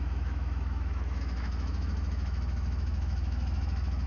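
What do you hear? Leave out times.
Freightliner MT-55's 5.9-litre Cummins inline-six diesel idling steadily, a deep even drone.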